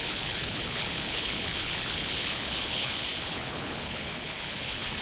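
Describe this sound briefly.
Loud, steady static hiss on the audio of an analog FPV video-link recording from a model plane in flight, with no clear motor tone through it.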